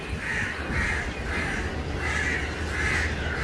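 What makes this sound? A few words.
crow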